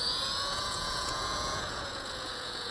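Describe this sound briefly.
RC car's motor and gears whining, heard up close from a camera mounted on the car. The pitch rises and falls with the throttle.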